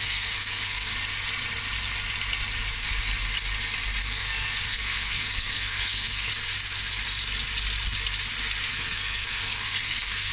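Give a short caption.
Sausages sizzling in their own fat on a metal baking tray in a hot toaster oven: a steady hiss.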